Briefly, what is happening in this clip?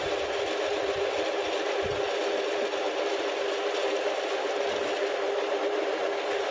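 Metal lathe running with its chuck spinning as the carriage is fed by hand, giving a steady machine hum.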